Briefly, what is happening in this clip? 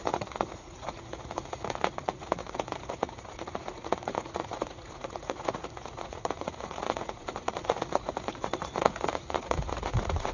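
Light rain pattering steadily on the fabric roof of a hunting ground blind, a dense run of fine crackling ticks.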